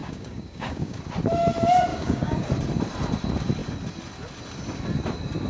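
760 mm narrow-gauge steam train Mh.1 running, its carriage wheels clattering over the rails, with one short blast of the locomotive's steam whistle about one and a half seconds in.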